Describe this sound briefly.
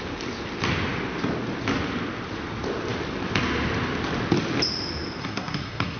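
Basketball bouncing on a wooden gym floor amid players' running footsteps, repeated sharp thuds echoing around a large hall.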